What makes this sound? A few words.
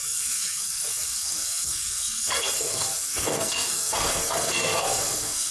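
frying oil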